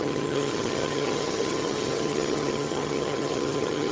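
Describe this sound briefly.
Electric potter's wheel running at a steady speed, a continuous motor hum.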